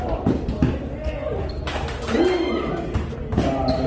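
A basketball being dribbled, bouncing repeatedly on a concrete court, with spectators' voices and chatter throughout.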